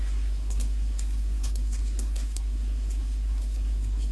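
Typing on a computer keyboard: scattered, irregular keystrokes over a steady low electrical hum.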